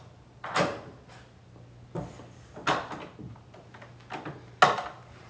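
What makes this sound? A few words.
door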